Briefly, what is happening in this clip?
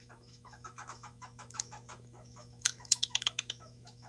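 Red squirrels eating seeds and peanuts.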